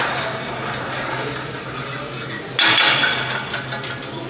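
Gym equipment clattering once, sharply, about three seconds in, over a steady low hum.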